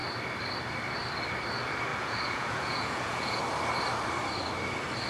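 Crickets chirping in an even rhythm, about two chirps a second, over a faint steady low hum of night background noise.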